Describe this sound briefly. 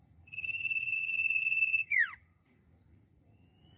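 Common iora (cipoh) whistling.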